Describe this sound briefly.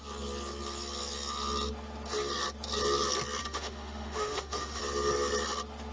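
Laguna 1836 wood lathe spinning a burl bowl at about 800 rpm while a bowl gouge cuts into it: a rough, uneven scraping over the lathe's steady motor hum.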